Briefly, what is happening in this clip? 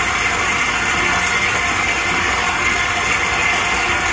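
KitchenAid Professional 6500 stand mixer running steadily, its motor and gearbox driving a dough hook through flour and pizza dough in a glass bowl.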